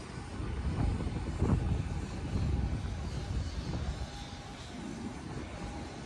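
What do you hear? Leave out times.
Jet airliner noise on an airport apron.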